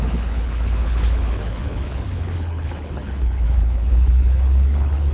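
Open-sided safari truck driving along, a steady low engine and road rumble that grows louder a little past halfway.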